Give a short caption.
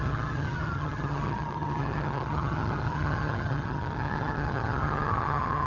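Several police car sirens wailing at once, their slow rising and falling tones overlapping, over the rumble of vehicles on the freeway.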